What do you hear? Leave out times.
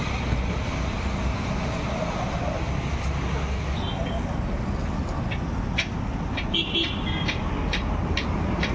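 Steady street traffic rumble with several short vehicle horn toots and indistinct voices.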